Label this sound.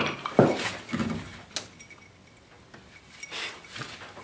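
knocks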